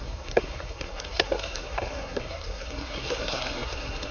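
Sea water lapping and gurgling against breakwater rocks over a low steady rumble, with a few soft irregular ticks.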